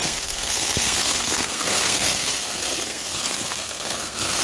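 Dry cattail and grass stalks rustling and crackling as people move through them and handle the moose, brushing close to the microphone.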